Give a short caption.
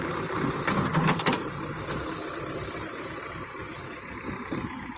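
JCB 3DX backhoe loader's diesel engine running steadily while the backhoe arm digs soil.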